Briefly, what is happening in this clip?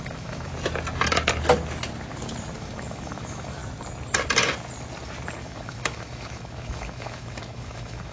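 Tilapia in coconut milk bubbling at a rolling boil in a pan, a steady bubbling with fine popping.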